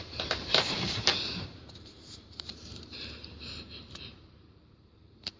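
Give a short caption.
A pug puppy squirming and mouthing in bedding close up.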